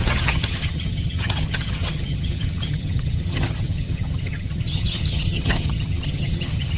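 Soft, irregular taps and rustles as a netful of freshly caught fish is tipped out onto grass and handled, over a low steady rumble.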